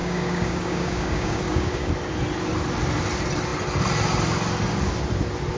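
Steady electric motor hum with a constant pitch and a low, slightly fluctuating rumble underneath.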